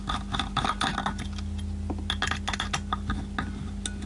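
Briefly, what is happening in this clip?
Small hand screwdriver clicking and scraping against the screws of a hard drive's platter clamp as they are worked loose, with light metallic clinks of tools and parts throughout. A steady low hum runs underneath.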